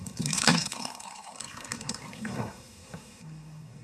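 Water pouring into a ceramic mug, with a few small clinks, tailing off after about two and a half seconds. A low steady hum comes in near the end.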